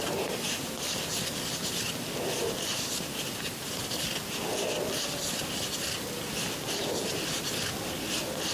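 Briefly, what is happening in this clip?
Crochet hook and yarn rustling and scratching as single crochet stitches are worked close to a clip-on microphone.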